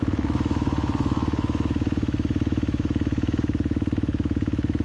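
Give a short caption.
Enduro dirt bike engine running steadily.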